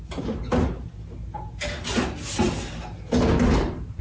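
Oven door opened and shut with a metal baking pan set inside: a run of knocks and clunks, loudest about three and a half seconds in.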